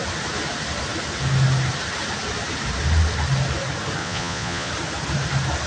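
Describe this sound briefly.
Steady rush of falling water from the ride's artificial waterfalls.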